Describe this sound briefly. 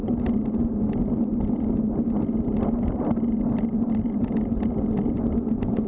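Steady wind and tyre noise from a moving bicycle, picked up by a camera riding along on it, with a constant low hum and scattered small ticks and rattles.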